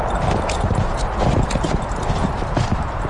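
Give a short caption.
Footsteps of a person walking at a steady pace through snow, each step a short crunch.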